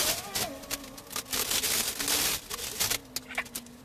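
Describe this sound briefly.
Footsteps and handling noises.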